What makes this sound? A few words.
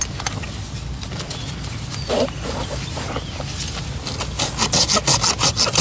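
hoof rasp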